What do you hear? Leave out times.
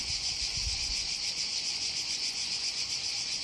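Steady high-pitched insect chorus that runs without a break.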